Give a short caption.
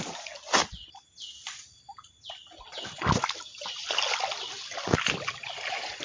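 Footsteps sloshing and splashing through a shallow, muddy stream, with rustling of undergrowth and a few sharp knocks.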